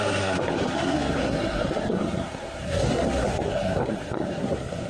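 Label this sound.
car exhaust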